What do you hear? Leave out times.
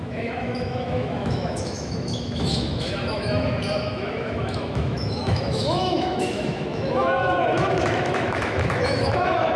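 A basketball bouncing on a hardwood gym floor during play, with players' shouts carrying through the large, echoing hall.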